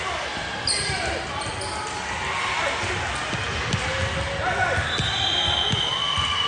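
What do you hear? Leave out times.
Basketball bouncing on a gym's hardwood floor amid shouting and talking from players and spectators, echoing in the large hall, with a few short high-pitched squeaks.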